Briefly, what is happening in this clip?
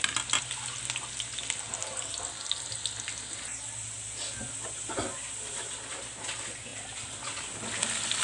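Chopped garlic and onions sizzling in hot oil in a wok, with a spatula scraping and clicking against the pan as they are stirred toward golden brown.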